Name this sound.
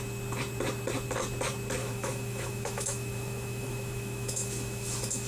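clicks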